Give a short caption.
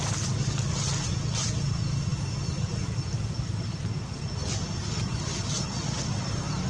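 Steady low outdoor rumble, with brief high-pitched chirps now and then.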